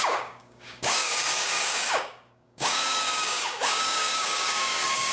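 A small handheld belt file sander cleaning rusty door steel back to bare metal before welding. It runs in bursts: a quick blip at the start, a run of about a second, a short pause, then a longer run from about two and a half seconds in. Each run is a steady high whine with a hiss, winding up fast when triggered and dying away when released.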